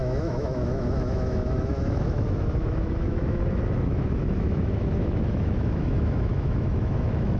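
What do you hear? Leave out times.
A 23 hp go-kart engine running hard, its pitch climbing under throttle and dropping off again several times as the kart laps, over a steady rumble of wind on the microphone.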